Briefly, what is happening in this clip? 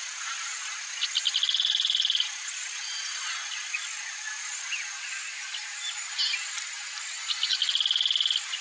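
An animal calling in a steady series.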